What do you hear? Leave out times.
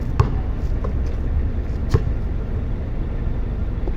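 A basketball bouncing on a concrete court.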